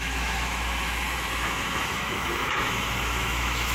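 SANY hydraulic excavator's diesel engine running with a steady low hum while it works, with one short knock a little under three seconds in.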